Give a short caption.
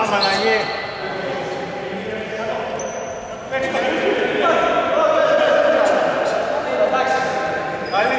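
Basketball bouncing repeatedly on a hardwood gym floor during play, with voices calling out, echoing in a large indoor sports hall.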